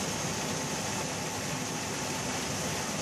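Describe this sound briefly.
Combine harvester with a draper header cutting grain sorghum: a loud, steady mechanical din of engine, reel, cutter bar and feed auger, with a steady high whine over it.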